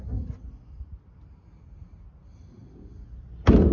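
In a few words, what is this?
compartment door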